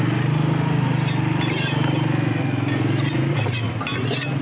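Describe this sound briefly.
Heavy cleaver chopping fish on a wooden block: sharp knocks and chops.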